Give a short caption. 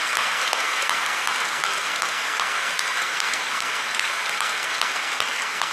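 Audience applauding.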